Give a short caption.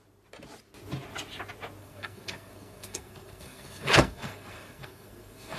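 A laptop being handled on a table: scattered clicks, taps and knocks as its lid is opened and it is set up.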